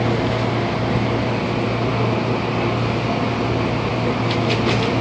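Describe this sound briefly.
Interior noise of a Hong Kong MTR train car: a steady hum of running and ventilation noise.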